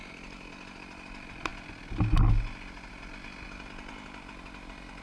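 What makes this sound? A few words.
chainsaw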